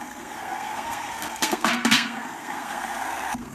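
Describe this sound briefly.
Golf balls rolling down rain gutters in a steady rumble, with sharp clacks scattered through as balls knock against each other and drop out onto the ground and metal pails.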